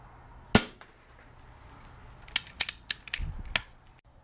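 A single shot from a .22 PCP air rifle, a sharp crack just under a second in. About two seconds later comes a quick run of about six sharp clicks and knocks, with a dull thump among them.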